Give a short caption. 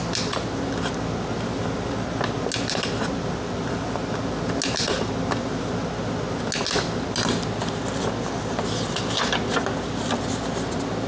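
Handheld perforating staple-less stapler clicking as it is squeezed and released to crimp sheets of paper together along an edge.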